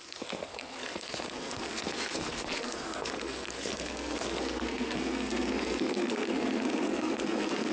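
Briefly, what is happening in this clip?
Snowplow passing by.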